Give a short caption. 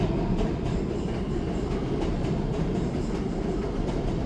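Alstom R160B subway train pulling out of an underground station.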